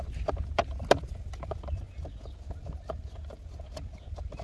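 Irregular clicks and knocks of a screwdriver working against the plastic steering column shroud of a Jeep Cherokee XJ while its screws are backed out, over a steady low rumble.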